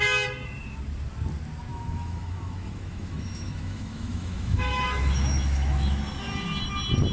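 Car horns honking in a traffic jam: a few quick toots at the start and more horns from about four and a half seconds in, over the low rumble of queued vehicles.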